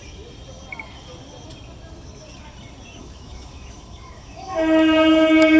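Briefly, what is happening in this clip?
Electric multiple unit local train sounding its horn.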